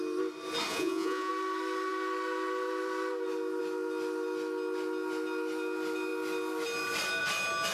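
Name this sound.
steam locomotive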